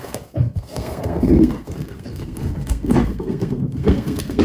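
Light kitchen handling noises: a few scattered soft knocks and short rustles as a covered bowl of dough is handled.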